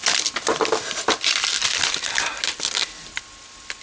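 Snack packaging crinkling as it is handled, in quick crackles for about three seconds, then a few faint ticks.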